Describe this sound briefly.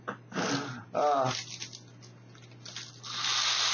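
A long inhalation of vapor from a Volcano vaporizer balloon bag through its mouthpiece.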